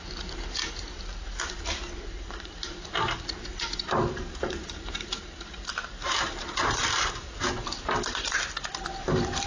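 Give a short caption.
Cockatiels pecking at a seed stick and the loose seed under it: an irregular run of small, sharp beak clicks and seed-cracking taps.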